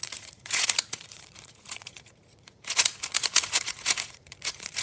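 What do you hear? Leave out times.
Plastic 3x3 puzzle cube being turned fast by hand.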